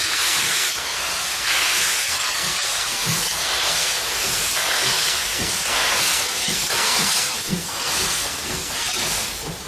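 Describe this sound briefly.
Steam locomotive C11 325 venting steam from its cylinder drain cocks.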